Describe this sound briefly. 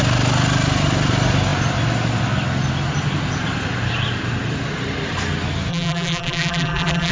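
A motor vehicle engine running steadily with a low hum.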